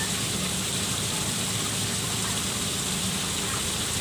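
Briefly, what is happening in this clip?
Small garden-pond waterfall spilling over a rock ledge into the pond, a steady, even splashing.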